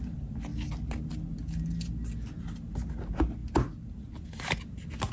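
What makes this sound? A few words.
trading cards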